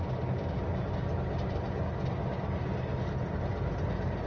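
Diesel-electric engine of a CC 206 locomotive running steadily under way, heard from inside the cab as a heavy low rumble with rail and wheel noise. A steady horn blast cuts off right at the start.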